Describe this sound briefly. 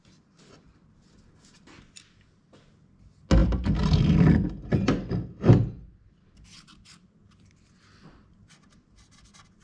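Hands handling parts and templates on an aluminium plate on a workbench.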